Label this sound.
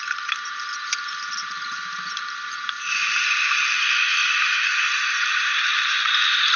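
electric kettle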